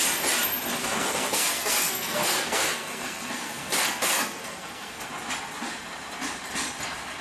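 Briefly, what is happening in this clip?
Open-top freight wagons rolling past, their wheels clattering over rail joints in irregular groups.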